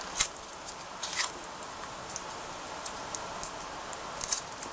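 Scattered crinkles and rustles of a plastic pet food pouch and its attached coupon being handled, a few sharp crackles over a steady hiss.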